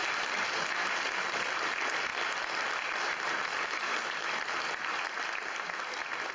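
Audience applauding, a dense steady clapping that starts right after the last guitar notes and eases slightly near the end.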